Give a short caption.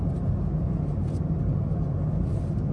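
Steady loud drone of an Airbus A330-300 airliner in flight, heard inside the lavatory, with a deep rumble underneath.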